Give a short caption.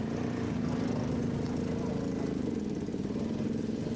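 A small engine running steadily.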